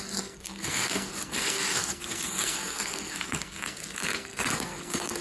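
Plastic bubble wrap crinkling and tearing as it is cut and pulled open with a craft knife, with many small sharp crackles.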